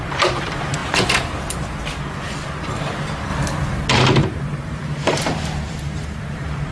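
A wooden room door being opened, with a few latch clicks, then shut with a knock about four seconds in, followed by a couple of softer knocks, over a low steady hum.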